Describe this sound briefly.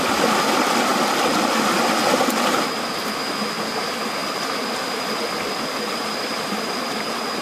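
Shallow rocky stream running, a steady rush of flowing water over stones.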